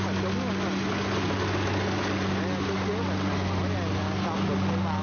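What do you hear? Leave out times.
Kubota DC70 combine harvester running steadily while cutting and threshing rice: a constant low engine hum under the rattle and whirr of the machinery.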